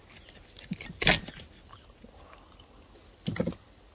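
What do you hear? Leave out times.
Scattered clicks and taps of coconut crab shell against eating utensils as a claw is handled.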